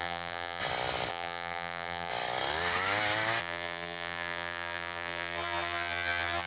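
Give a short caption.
Engine of a gas-powered ice auger running under load while drilling through lake ice.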